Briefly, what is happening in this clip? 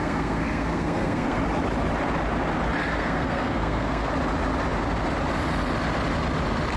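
Subway train running.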